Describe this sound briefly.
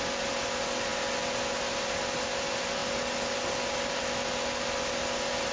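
Steady electrical hum over an even background hiss, unchanging throughout.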